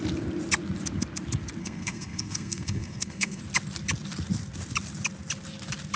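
Irregular small clicks and rustles, several a second, from Cavalier King Charles spaniel puppies moving about close by, over a low steady hum.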